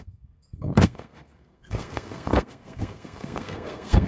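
Rustling and knocking noise from the phone's microphone being handled and jostled, with a sharp thump about a second in and a louder burst of rubbing near the end.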